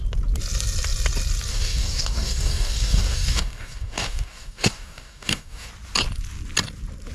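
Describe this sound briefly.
Eggs sizzling loudly as they fry in a small steel pan over an open wood fire, with metal stirring and scraping in the pan.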